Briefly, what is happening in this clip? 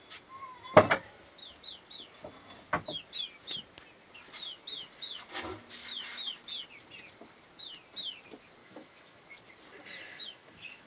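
Chickens' chicks peeping: a steady run of short, high, downward-sliding peeps. A few sharp knocks come through it.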